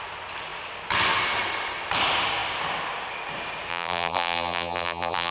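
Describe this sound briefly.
A basketball bouncing and being dribbled on a hardwood gym floor. Irregular thuds each ring out in a long echo through the hall.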